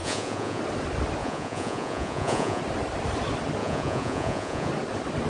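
Steady low rumbling background noise in a room, with a few faint short ticks scattered through it.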